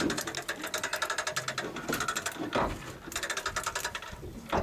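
Longline reel's ratchet clicking rapidly and evenly as the line is wound in during hauling, with two louder knocks about two and a half seconds in and near the end.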